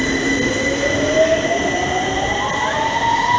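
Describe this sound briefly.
London Underground 2009 Stock train pulling out of the platform. Its traction motors whine in a pitch that rises steadily as it accelerates, over the running noise of wheels on rail.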